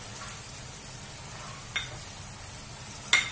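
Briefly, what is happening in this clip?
Onion-tomato masala frying in a pan as ground spices are tipped in and stirred with a wooden spatula, over a steady low hum.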